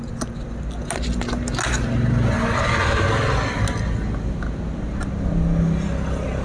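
Scattered sharp metal clicks and clinks from hand tools and chainsaw parts as a Stihl MS 651's handle is being taken off, the loudest about one and a half seconds in. A low rushing sound swells and fades in the middle.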